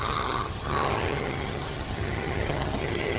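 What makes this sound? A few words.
breathing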